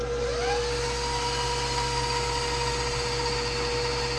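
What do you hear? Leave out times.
KitchenAid stand mixer creaming butter and sugar.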